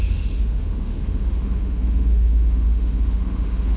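A vehicle being driven, heard as a steady low rumble.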